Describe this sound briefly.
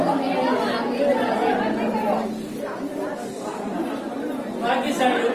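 Indistinct talking and chatter from a gathering, echoing in a large hall, with no clear words.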